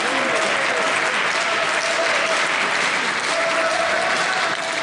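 Spectators applauding steadily, with a faint steady tone coming and going behind the clapping.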